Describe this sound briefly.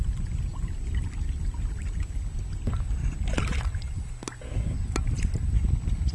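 Kayak paddle strokes in calm river water: brief splashes and drips a few times, over a steady low rumble of wind on the microphone.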